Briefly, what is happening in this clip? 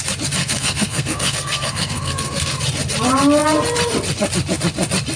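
Hand saw cutting through a thick, hard woody stem at the base of a bonsai stock, in quick, even back-and-forth strokes.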